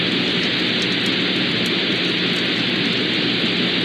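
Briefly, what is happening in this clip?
Steady hiss of an old tape recording, with a low steady hum underneath and faint scattered crackle.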